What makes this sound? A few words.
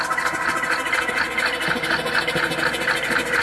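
mechanical drone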